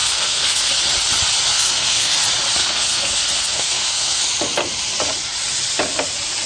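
Shallots, carrots and sausage pieces sizzling hard in a hot frying pan over a gas burner with a splash of red wine, a steady loud hiss.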